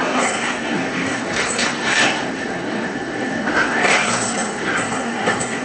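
Cats eating from bowls: irregular short crunches of chewing, a second or two apart.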